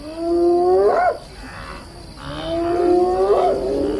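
Spotted hyena whooping: two long, low calls, each sweeping sharply upward at the end, a rallying call summoning the clan for support.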